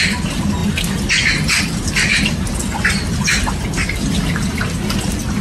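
Rain dripping onto earthenware crocks: short, irregular drops tapping, about one or two a second, over a faint steady background.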